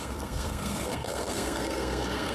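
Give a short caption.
Skateboard wheels rolling on concrete, with several sharp clacks of the board popping and landing as tricks are done on a manual pad.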